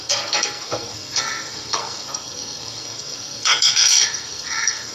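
Metal kitchen utensils clinking and clattering against pots and dishes in a few scattered knocks, then a quick burst of sharp clatter about four seconds in.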